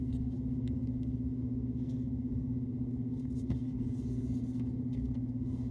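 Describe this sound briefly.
A steady low hum throughout, with a few faint taps and rustles as construction-paper pieces are handled and pressed down with a glue stick.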